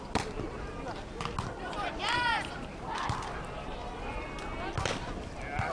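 A beach volleyball being struck by hand several times in a rally, each contact a sharp slap. The loudest is the serve, about half a second in. Further hits come about one and a half, three and a quarter, and five seconds in, with a player's short call between them.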